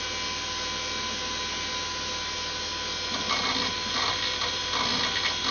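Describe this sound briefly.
Old Pentium III desktop PC running, its fans and hard drive giving a steady whine with several high tones.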